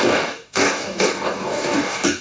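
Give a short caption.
Fingerboard clacking and rolling on wooden ramps: several sharp clacks of the little board popping and landing on the wood, with fainter wheel rolling in between.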